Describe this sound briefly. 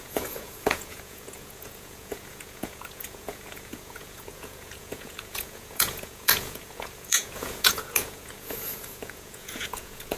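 Metal spoon clicking and scraping against a plastic yogurt cup while stirring and scooping thick creamy yogurt. Scattered sharp clicks come in clusters separated by quieter gaps.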